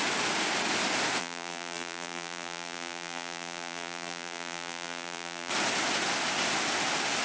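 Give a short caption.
Dokuzak waterfall, several cascades pouring over mossy rocks into a pool: a steady, even rush of falling water.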